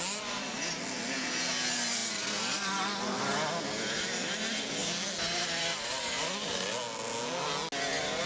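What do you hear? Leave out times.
Youth motocross bikes racing on a dirt track, several small engines revving up and dropping off again and again as they pass.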